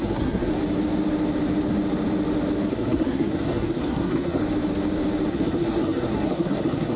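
Cabin noise inside a Boeing 767-300ER taxiing onto the runway: its jet engines running at taxi power, a steady hum with one constant low tone.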